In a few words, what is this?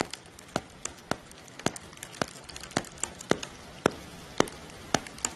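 rain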